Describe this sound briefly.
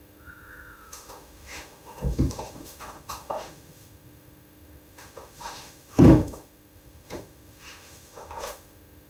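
Light clicks and knocks of paint cups and bottles being handled on a work table as acrylic colours are layered into the cups.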